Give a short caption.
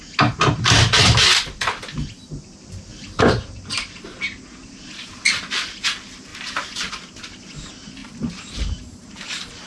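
Wooden bed frame being taken apart by hand: scattered knocks, clatter and scraping of wooden panels, in several bursts with quiet pauses between.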